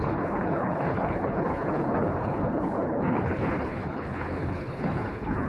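A stunt car explosion and its fire: a loud, dense rumbling that runs on without a break.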